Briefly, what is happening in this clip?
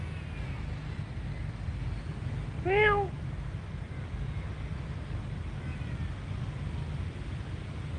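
A young kitten meowing.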